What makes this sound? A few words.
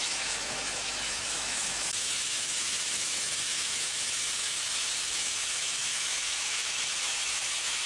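steam locomotive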